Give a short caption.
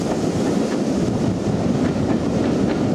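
Steady rumble and clatter of heritage railway carriages running over the track, heard from an open carriage window.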